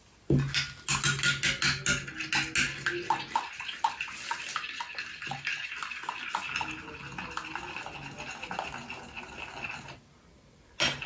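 A metal teaspoon stirring kefir in a small glass bowl. It starts with a quick run of sharp clinks against the glass, then turns to a softer, steady stirring with light taps, which stops about ten seconds in. One more clink comes near the end.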